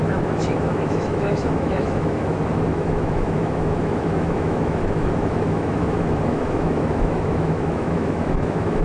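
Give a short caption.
Steady, loud background noise with a low hum, with a few faint snatches of voice here and there.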